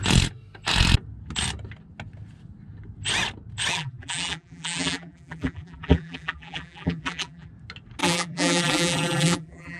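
Milwaukee M12 Fuel cordless tool spinning out 13 mm transmission bellhousing bolts: a string of short bursts, then one longer run of about a second near the end.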